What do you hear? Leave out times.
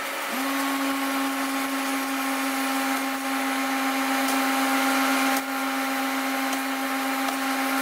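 Fiber laser cutting machine cutting 2 mm stainless steel sheet.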